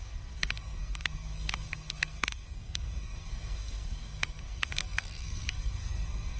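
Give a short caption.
Boat engine running with a steady low drone while the wake water rushes and churns behind the stern.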